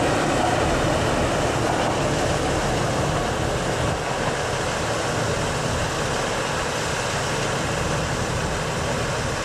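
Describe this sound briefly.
JR Central KiHa 85 series diesel railcars running through the station, their Cummins diesel engines and the wheels on the rails making a steady rumble.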